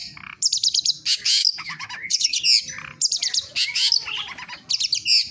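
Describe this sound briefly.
A caged songbird singing continuously.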